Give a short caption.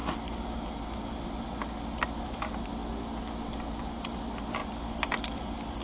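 Light metallic clicks and jingling of keys on a ring as a brass five-pin lock cylinder is handled with a small tool to press out its retaining pin and spring during rekeying, over a steady background hum.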